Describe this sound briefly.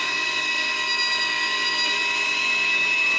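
Helicopter turbine engine whining steadily at a high pitch, with several fixed tones over a constant rushing noise, as heard from inside the aircraft.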